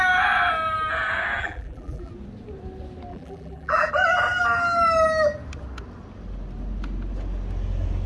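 A rooster crowing twice: two long drawn-out calls, each slowly falling in pitch, about four seconds apart. A low steady rumble comes in near the end.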